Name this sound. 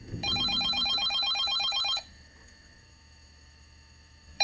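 telephone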